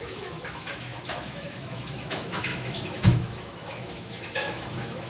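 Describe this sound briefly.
Persian cat chewing raw fish: soft clicks and smacks over a steady hiss.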